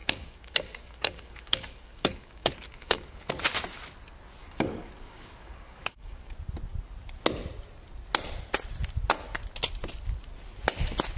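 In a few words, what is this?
wood knocks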